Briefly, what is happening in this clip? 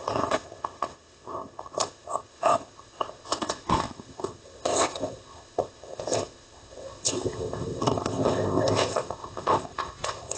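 LEGO plastic bricks and beams clicking and clacking irregularly as they are handled and pressed together, with a few louder snaps.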